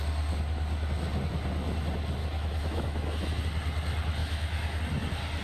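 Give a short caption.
Diesel locomotive of an express train pulling out and passing: a deep engine drone with a steady high whine.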